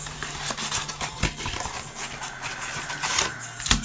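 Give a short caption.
Cardboard of a Donruss Optic basketball blaster box being torn open and handled.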